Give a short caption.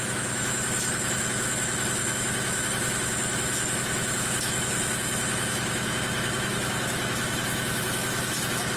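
Thread-whirling head on a CNC lathe running steadily as it mills the thread of a motor worm shaft: a constant machine hum with several high steady tones and a few faint ticks.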